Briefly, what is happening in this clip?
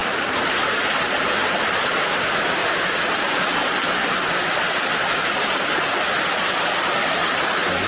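Shallow mountain river running steadily over stones and pebbles in the riverbed, an even rushing sound.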